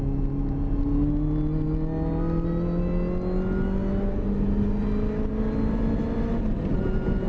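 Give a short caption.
R53 Mini Cooper S's supercharged 1.6-litre four-cylinder engine under hard acceleration, heard from inside the cabin: revs climb and drop back at each upshift several times.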